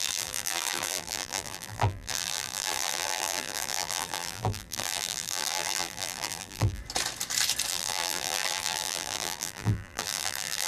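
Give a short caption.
Trading-card pack wrappers crinkling and tearing as packs of 2022 Panini Select hobby football cards are ripped open and handled.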